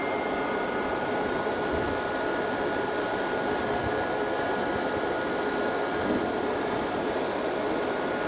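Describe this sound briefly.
Steady whirring hum of a fibre laser back-glass separating machine's cooling fan.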